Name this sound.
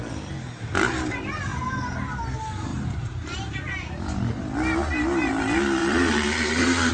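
dirt bike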